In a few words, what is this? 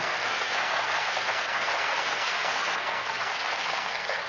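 crowd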